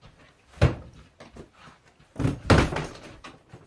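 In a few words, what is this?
door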